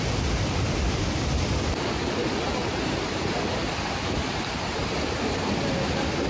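A waterfall and the rapids below it in heavy flood: a loud, steady rush of churning muddy water. The deep rumble under it eases about two seconds in.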